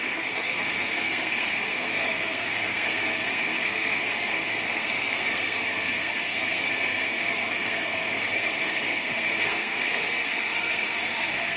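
Sawmill band saw running and sawing lengthwise through a large acacia timber block: a steady hissing noise with a high ringing note.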